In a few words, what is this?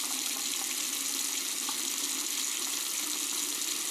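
toilet flush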